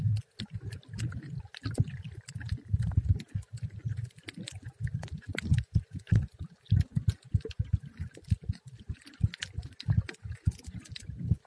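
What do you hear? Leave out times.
Muffled underwater audio from a camera held in the sea over a coral reef: an uneven low rumble of moving water that keeps cutting in and out, with many sharp clicks and crackles throughout.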